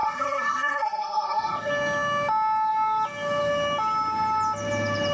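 Swiss ambulance's two-tone siren, alternating between a high and a low note about every three-quarters of a second.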